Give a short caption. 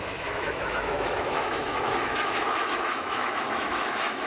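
Swiss Air Force F/A-18 Hornet's twin General Electric F404 jet engines running loud and continuous in a display flight, the tone wavering and shifting throughout.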